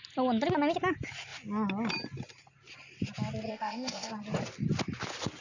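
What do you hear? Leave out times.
People's voices talking and calling, with scattered sharp clicks and clinks of hand tools on metal.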